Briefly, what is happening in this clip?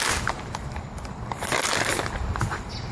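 Plastic zip-top bag crinkling in three bursts as raw chicken thighs are pushed into it by hand.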